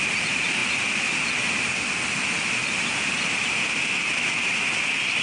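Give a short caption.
Steady hiss of rain falling on and around the nest-cam microphone, even and unbroken.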